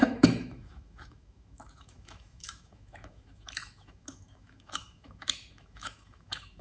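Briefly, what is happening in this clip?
Close-miked chewing and biting of barbecued mutton chops: wet mouth clicks and small crunches throughout.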